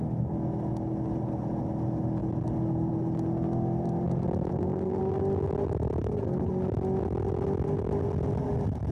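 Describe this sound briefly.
2017 Camaro ZL1's supercharged 6.2-litre V8, heard from inside the cabin at track speed: it holds high revs on a straight.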